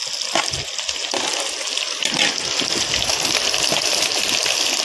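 Sliced onions sizzling as they drop into hot oil in a clay pot: a steady hiss with a few sharp pops and clicks.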